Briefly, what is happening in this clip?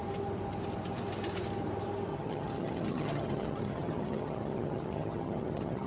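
A bus running with a steady hum.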